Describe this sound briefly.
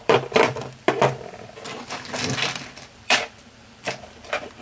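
Plastic remote key shells handled and pressed together by hand: a flurry of clicks, taps and rattles on the table.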